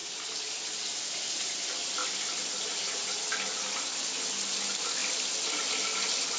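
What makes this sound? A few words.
faucet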